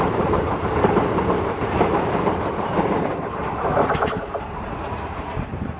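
Passenger express coaches running past on the track, their wheels on the rails giving a steady rumble with a few sharp clicks about three and a half to four and a half seconds in. The sound fades as the end of the train moves away.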